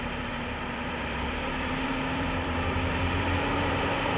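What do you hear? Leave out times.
JCB Fastrac tractor pulling a Krone TX forage wagon driving by.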